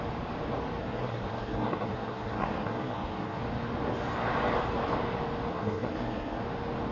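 Onboard running sound of a JR 313 series 0 subseries electric train in motor car KuMoHa 313-4: a continuous rumble of wheels on rail with a steady low hum. The noise swells briefly about halfway through.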